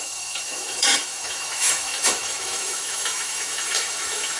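Steel spoon clinking and scraping against a metal pot while goat tripe is stir-fried in ghee: one sharp clink about a second in, then a few softer knocks. A faint steady hiss of the frying runs underneath.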